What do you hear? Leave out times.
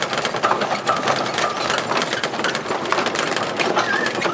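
Small open-carriage jetty train running along the jetty, its motor and carriages making a steady, rapid rattle.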